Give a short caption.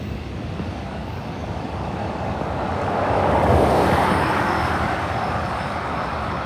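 A pickup truck passes close by.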